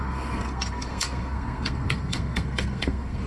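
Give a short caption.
Steel swing-arm axle clinking against the spacer and bearing inner races as it is jabbed into a motorbike jackshaft.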